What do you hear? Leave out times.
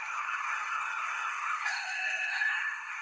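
Trix H0-scale V90 (DB class 290) diesel locomotive model's mfx sound decoder playing through the model's small speaker.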